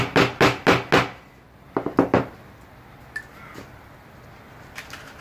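A hammer driving a nail into a wooden board: six quick, even blows at about four a second, then three lighter taps about one and a half seconds in.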